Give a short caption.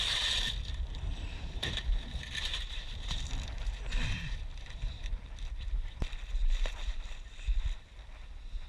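Rustling, scraping and knocking as roofing materials and tools are handled in a pickup truck bed, with a steady low rumble underneath.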